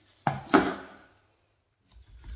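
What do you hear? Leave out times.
Plastic parts of an electric paint sprayer being handled: irregular clicks, rattles and knocks.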